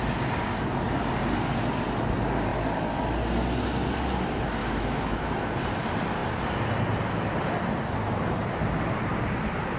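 City bus engine running with tyre noise as the bus drives past and pulls away, a steady mechanical rumble.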